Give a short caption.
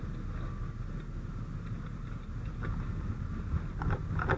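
Steady low rumble of a fire engine running.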